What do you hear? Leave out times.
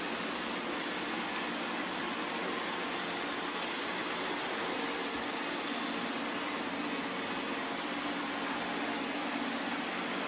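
Several robot vacuums running at once on a tile floor, a steady whir of suction motors and brushes with a faint hum.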